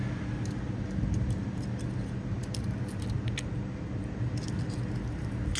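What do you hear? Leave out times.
Small metallic clicks and clinks of a split ring and treble hook being worked with split-ring pliers onto a bottle-cap lure, with one sharper click late on, over a steady low hum.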